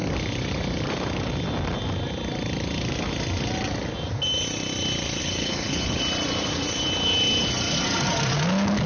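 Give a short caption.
Engine and road noise heard from a moving vehicle, with motorcycle traffic alongside. The noise is loud and steady.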